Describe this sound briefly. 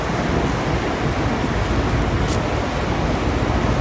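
Steady rushing noise of a passenger ferry's engine and churning propeller wash as it comes alongside a pier, with wind on the microphone.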